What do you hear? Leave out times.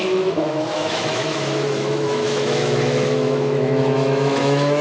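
Formula 3 cars' naturally aspirated V6 engines at full throttle, several at once, lapping past. Each engine note climbs and drops back at every upshift, over and over.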